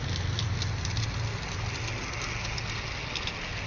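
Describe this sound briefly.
Large-scale garden railway train running on its outdoor track: a steady low motor hum with light clicks from the wheels on the rails, slowly fading.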